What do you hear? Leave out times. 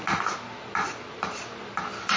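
Metal spoon and fork clinking and scraping on a ceramic plate of noodles.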